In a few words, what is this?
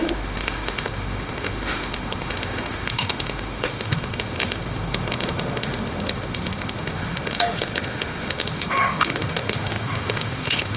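rooster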